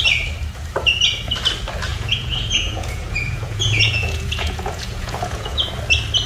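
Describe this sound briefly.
A flock of baby chicks and ducklings peeping.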